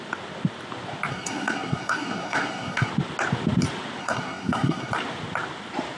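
Scattered clapping from a few spectators: irregular sharp claps, about three a second, starting about a second in and dying away near the end, with a few duller thumps among them.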